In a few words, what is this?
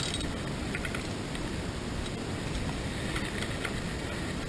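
ratchet wrench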